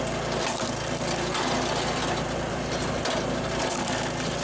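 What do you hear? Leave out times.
A log splitter's small engine running steadily, with irregular sharp cracks and knocks as firewood rounds are split and the split pieces are handled on the splitter table.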